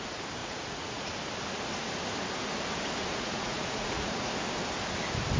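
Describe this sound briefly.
Steady outdoor hiss of wind through roadside bushes and trees, slowly growing louder.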